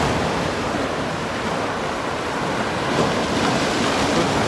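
Ocean surf washing and breaking against a rocky shoreline, a steady rushing sound.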